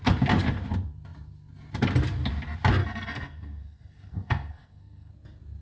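Plastic crisper drawer in a Hotpoint fridge freezer being slid and handled, in two spells of sliding noise. There is a sharp knock about two and a half seconds in and a shorter clatter a little later.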